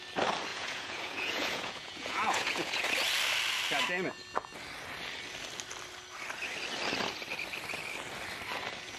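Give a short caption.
Losi Promoto MX RC motorcycle's electric motor whining and its tyres scrabbling on loose gravel, rising and falling in surges as the throttle is worked.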